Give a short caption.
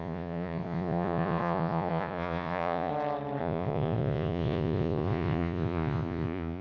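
Piston-engined propeller aircraft flying past overhead.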